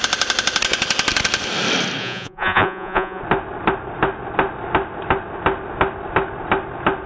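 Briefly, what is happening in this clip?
M249 SAW belt-fed machine gun firing a long, rapid fully automatic burst.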